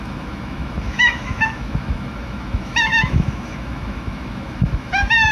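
Domestic cat meowing: a pair of short meows, then another, then a longer one near the end. A single sharp knock comes just before the last meow.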